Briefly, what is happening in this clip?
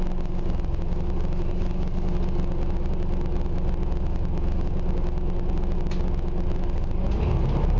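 Scania OmniCity single-deck bus's diesel engine and running gear heard from inside the passenger saloon, a steady drone with road rumble.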